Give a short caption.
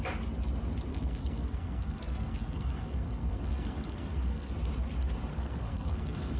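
A sugar glider eating, with many small, quick clicks from nibbling and chewing its food, over a steady low hum.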